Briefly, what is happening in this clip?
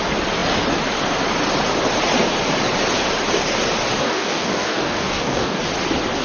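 Steady rushing noise of wind and sea water on an open boat, even and unbroken, with no engine tone or voices in it.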